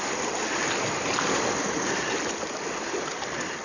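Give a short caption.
Sea water washing against shoreline rocks: a steady rushing wash with a few faint ticks.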